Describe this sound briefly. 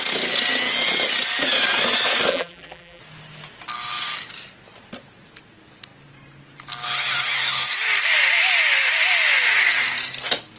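Power drill with a paddle mixer stirring thinset mortar in a plastic bucket. It runs in several stretches.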